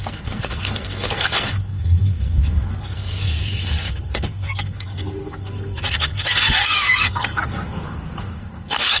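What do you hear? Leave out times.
Cordless drill with a paddle mixer stirring modified thinset mortar in a plastic bucket.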